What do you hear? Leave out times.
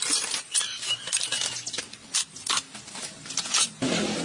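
Metal hand tools clinking and clattering as they are gathered up and dropped into a plastic basket, many quick separate knocks.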